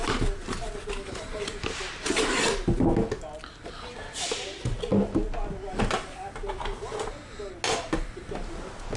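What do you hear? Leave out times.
Plastic shrink-wrap being torn and crinkled off a trading-card box, with scattered sharp clicks and taps as the box and its lid are handled and lifted off.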